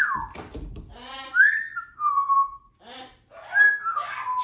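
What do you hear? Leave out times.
Congo African grey parrot whistling and chattering.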